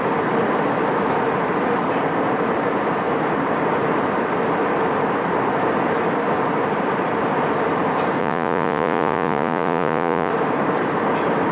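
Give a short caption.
Steady cabin noise of a jet airliner in flight: an even rush of engine and air noise with a constant hum, and a few faint clicks.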